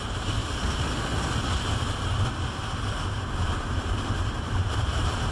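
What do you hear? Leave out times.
Wind rushing and buffeting over the microphone of a Peugeot Metropolis 400 scooter riding at road speed, with the scooter's running and road noise beneath it. The sound is a steady, heavy rumble with no breaks.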